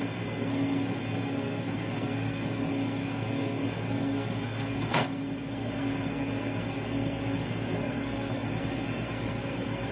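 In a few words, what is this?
machine hum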